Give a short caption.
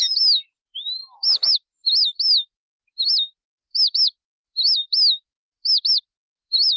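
Red avadavat (strawberry finch) giving its flock call.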